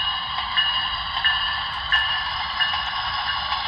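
Three-rail O-gauge model diesel locomotive pulling a string of boxcars past on the track: a steady whirring hiss of wheels and motors rolling on the rails.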